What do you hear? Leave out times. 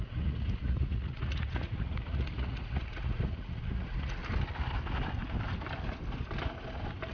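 Wind buffeting the microphone of a GoPro on a moving mountain bike, with tyre noise and irregular rattling knocks from the bike over rough ground.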